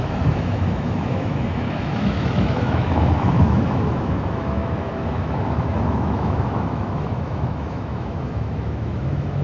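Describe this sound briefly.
City road traffic: vehicle engines running and passing with a steady low rumble and road noise.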